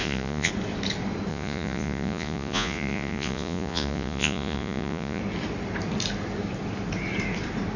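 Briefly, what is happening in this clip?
Close-up eating sounds: chewing and lip smacking, with many short, sharp mouth clicks scattered throughout over a steady low hum.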